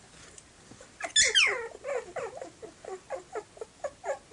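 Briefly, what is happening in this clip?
Three-week-old Tibetan terrier puppies squealing, whimpering and growling as they wrestle.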